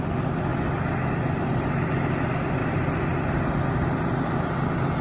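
Diesel engine of a 2010 Ford F750 bucket truck idling steadily.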